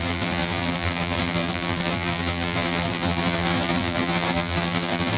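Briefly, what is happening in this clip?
Creek water rushing down a small cascade over bedrock, a steady rush of noise that does not change.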